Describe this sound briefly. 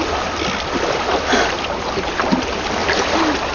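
Sea water lapping and splashing gently against a concrete jetty, a steady wash with a low rumble beneath.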